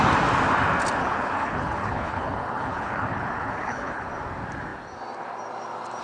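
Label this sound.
SUV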